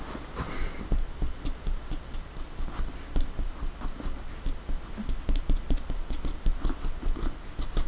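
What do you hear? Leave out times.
Ink pen scratching and dabbing on drawing paper to work texture into the drawing.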